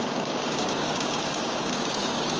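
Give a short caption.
Stick (arc) welding: the electrode's arc crackles and sizzles steadily and unbroken as the rod burns down.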